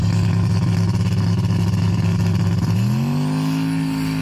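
Turbocharged LS V8 in a Ford Fairmont wagon held at steady revs on the drag-strip starting line, then launching about three seconds in: the engine note sweeps up and holds at higher revs under full throttle.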